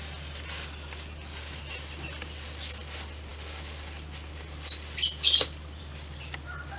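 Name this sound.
bird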